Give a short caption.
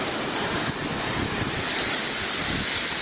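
Surf washing around the legs with wind on the microphone.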